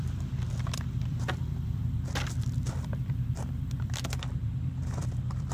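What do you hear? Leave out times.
Steady drone of a lawn mower engine running in the background, with scattered sharp clicks and taps on top.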